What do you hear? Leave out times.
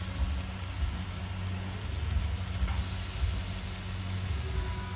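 Thick steaks sizzling steadily on a hot barbecue grill grate, over a steady low rumble.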